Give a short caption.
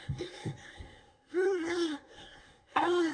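A person's wordless voice sounds: three short cries, the last falling in pitch, with breathy gasping between them.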